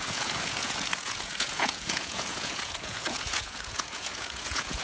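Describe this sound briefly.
Plastic snack wrappers crinkling and rustling as monkeys grab and pull at a pile of packets.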